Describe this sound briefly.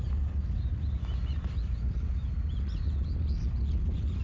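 Wild birds chirping and calling in many short notes.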